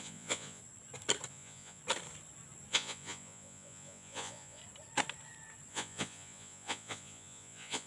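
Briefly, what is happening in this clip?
Hand hoes chopping into soil to clear weeds.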